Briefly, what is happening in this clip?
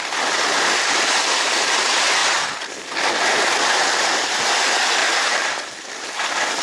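Skis carving on firm groomed snow, mixed with wind on the microphone.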